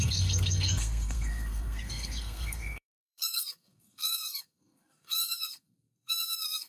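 A rapid run of high, squeaky chirps, about eight a second, over a low hum, stopping about half a second in; then, after a sudden cut, piglets squeal four times, short calls about a second apart.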